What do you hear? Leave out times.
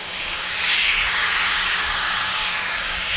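Airbus A320's twin jet engines at takeoff thrust during the takeoff roll, growing louder as the aircraft nears.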